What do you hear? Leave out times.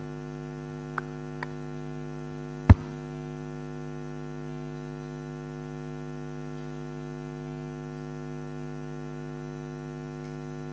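Steady electrical mains hum from a microphone and sound system, a low buzz with several evenly spaced overtones.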